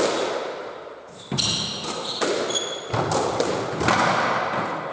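Squash ball being struck by rackets and hitting the court walls during a rally: a series of sharp smacks roughly a second apart, each ringing on in the court's echo, with a brief squeak of a shoe on the wooden floor in the middle.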